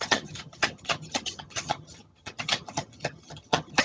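A deck of oracle cards being shuffled by hand: a quick, irregular run of papery flicks and slaps, several a second, with a short pause about halfway through.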